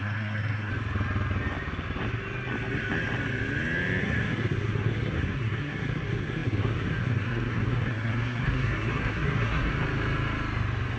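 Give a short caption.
ATV engine running as the quad rides along a dirt trail, its revs rising and falling with the throttle.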